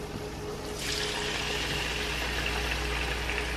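Marinated chicken thigh laid into hot oil in a nonstick frying pan, starting to sizzle about half a second in and sizzling steadily after.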